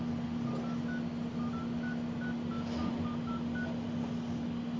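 Redmi Note 4 smartphone's dialer keypad tones as digits are tapped in: about a dozen short, faint beeps of varying pitch in quick succession, over a steady low hum.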